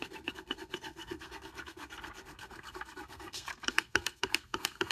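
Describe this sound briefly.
Pencil drawing on paper.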